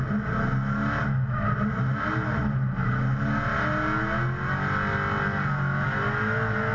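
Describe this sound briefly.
GM LS2 6.0-litre V8 of a drift-built Nissan 350Z, heard from inside the cabin, running hard with its pitch rising and falling again and again as the throttle is worked through the drift. A steady tyre squeal runs under the engine.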